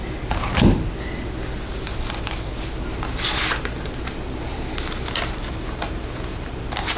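Tarot cards being dealt onto a cloth-covered table: a soft knock about a second in, then a few faint swishes as the cards slide down.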